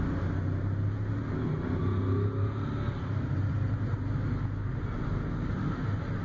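Steady low mechanical drone, even in level throughout.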